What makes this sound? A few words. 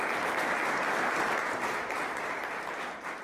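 applause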